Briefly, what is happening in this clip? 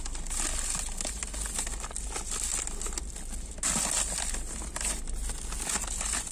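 Plastic mailer bag and bubble wrap crinkling and rustling as hands open the package.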